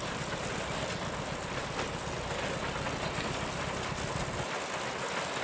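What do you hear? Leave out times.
Vintage Steyr tractor's diesel engine running steadily as it tows a reaper-binder, mixed with the binder's mechanical clatter from its cutter bar, reel and canvases.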